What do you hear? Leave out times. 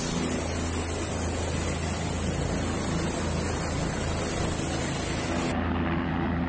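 Helicopter turbine engine and main rotor running loud and steady at close range, with a low rotor rumble under a high turbine whine.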